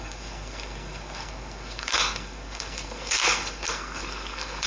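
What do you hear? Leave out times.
Handling sounds from unpacking a smartphone gimbal kit: four or five short clicks and rustles.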